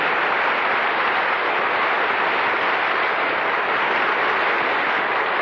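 Studio audience applauding steadily as a segment ends.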